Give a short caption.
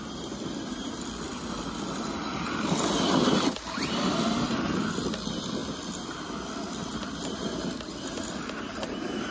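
Small off-road vehicle driving over a rough forest trail: a rattling, rolling noise with no clear engine note.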